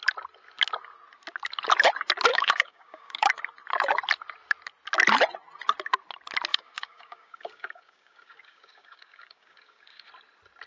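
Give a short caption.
Water splashing and sloshing in quick, irregular bursts from a swimmer's strokes.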